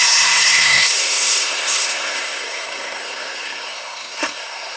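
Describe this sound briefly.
Evolution Evo 230 HD metal-cutting circular saw cutting through rusty steel angle iron, a steady high-pitched rasp and whine.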